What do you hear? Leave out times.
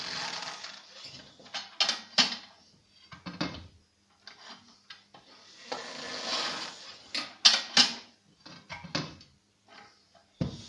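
A steel tyre bar and homemade manual tyre changer clanking and knocking irregularly as a car tyre's bead is levered over the steel wheel rim by hand, with stretches of scraping where the bar and rubber rub along the rim.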